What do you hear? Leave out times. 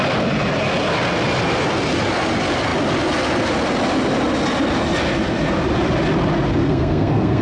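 Boeing 737 jet engines at takeoff thrust through the takeoff roll and climb-out: a loud, steady noise.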